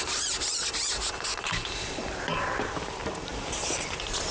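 Carbon fishing pole being pulled back and handled while a hooked fish is played: rubbing and scraping against the angler and his kit, with light knocks and a sharp click about two and a half seconds in.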